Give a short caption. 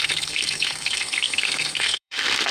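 Batter-coated chicken wing pieces deep-frying in hot oil in a wide metal pan: a steady crackling sizzle.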